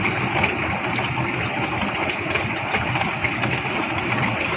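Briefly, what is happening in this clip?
Heavy rain falling steadily.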